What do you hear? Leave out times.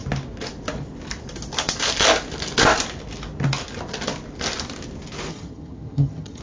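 Hands tearing open and crinkling foil baseball card pack wrappers and handling the cards, in irregular rustles and clicks.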